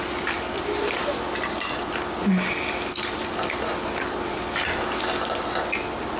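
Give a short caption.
Mouth sounds of chewing a mouthful of spaghetti carbonara.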